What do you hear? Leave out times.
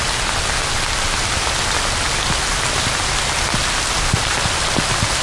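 Steady rain falling, an even hiss with a few louder drops standing out now and then.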